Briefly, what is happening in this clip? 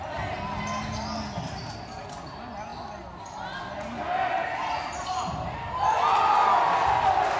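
A basketball being dribbled on a hardwood gym court during live play, with sneakers squeaking on the floor and voices from spectators and players in the gym.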